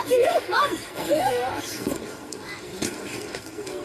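Laughter for about the first second and a half, then quiet outdoor background with a couple of sharp clicks.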